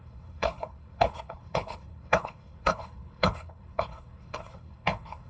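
Knife stabbing down again and again into a jar of peanut butter that won't open: about ten short, hard knocks in an even rhythm, roughly two a second, starting just under a second in.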